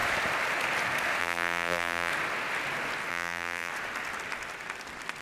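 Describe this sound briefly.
Large audience applauding.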